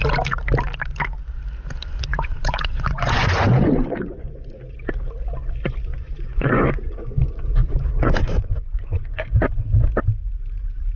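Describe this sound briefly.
Water sloshing and gurgling around a camera held at the surface of shallow surf.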